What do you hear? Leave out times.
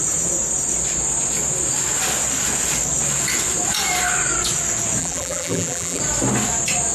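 Insects chirring in a steady high-pitched drone, with a few soft knocks and sharp clicks scattered through.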